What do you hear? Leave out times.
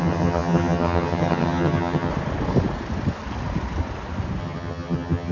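Street noise from the waterfront road with wind buffeting the microphone.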